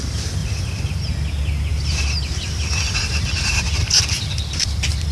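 Outdoor ambience: birds chirping over a steady low rumble, with a sharp knock about three and a half seconds in.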